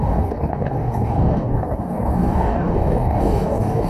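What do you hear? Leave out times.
Railroad cars' steel wheels rolling on the rails directly overhead, heard from between the rails: a loud, steady rumble with clacking as the wheelsets pass.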